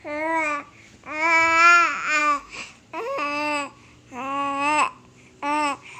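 A three-month-old baby babbling: about five drawn-out, vowel-like sounds whose pitch bends up and down, the longest lasting about a second, with short pauses between.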